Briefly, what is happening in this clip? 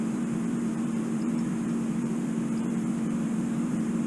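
A steady low hum made of two level tones over a faint hiss.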